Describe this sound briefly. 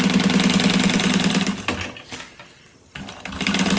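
Juki industrial walking-foot sewing machine stitching webbing onto sail cloth in two runs of fast, even stitching with a steady motor hum.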